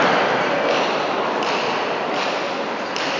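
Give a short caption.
Table tennis ball being struck back and forth in a rally.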